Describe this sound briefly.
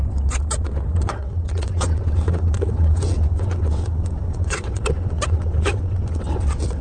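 Hands working on the wiring inside an AC condenser's control panel: scattered small clicks, rattles and rustles of wires, terminals and plastic cable ties being handled, over a steady low rumble.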